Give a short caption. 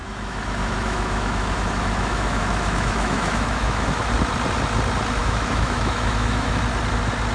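Diesel engine of a 2001 International 2574 Vac-Con sewer vacuum truck idling steadily.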